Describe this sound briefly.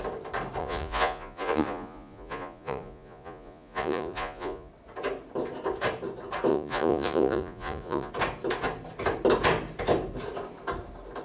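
Irregular small clicks, taps and scrapes of hands working a strain relief cable clamp into the sheet-metal wiring box of a stainless steel range hood, with the wires rustling.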